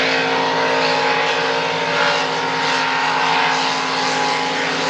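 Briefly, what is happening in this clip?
Several racing powerboats' high-horsepower engines running at speed, a steady drone of several tones whose pitches drift slowly as the boats pass.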